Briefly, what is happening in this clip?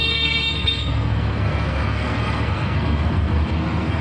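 Steady low road and engine rumble of a car driving in traffic, heard from inside the cabin.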